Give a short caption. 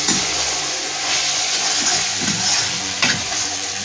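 Mutton frying with a steady sizzle in a steel wok, stirred with a metal spoon that scrapes and clinks against the pan.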